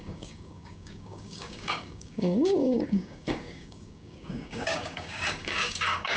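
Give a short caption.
Kitchen knife cutting a pumpkin pie in a glass pie dish: scattered clicks and taps of the blade against the glass.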